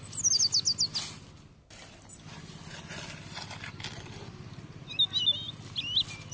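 Small songbird chirping: a quick run of high notes falling in pitch about half a second in, then a longer twittering phrase near the end, over a steady low hum.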